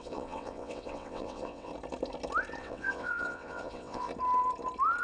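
Water running from a holy water font's small tap into a plastic bottle. From about halfway in, a person whistles a few held notes of a tune over it.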